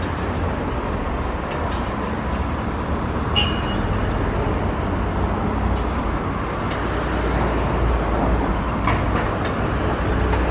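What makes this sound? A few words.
jet engine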